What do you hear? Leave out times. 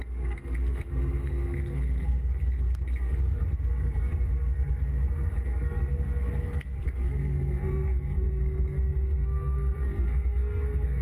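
Mazda MX-5 race car engine heard from inside the cockpit at racing speed, very loud, the revs rising and falling through the corners.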